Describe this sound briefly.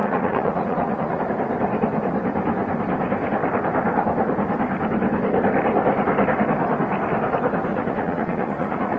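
German class 01 two-cylinder Pacific steam locomotive 01 202 working a passenger train under steam, its exhaust and running noise merging into a steady sound.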